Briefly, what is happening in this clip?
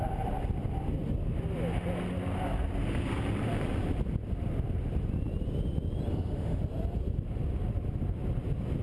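2010 Chevrolet Camaro V6 driven hard through an autocross course.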